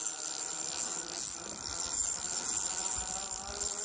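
Spinning reel being cranked to bring in a hooked trout, with a steady whir from its gears.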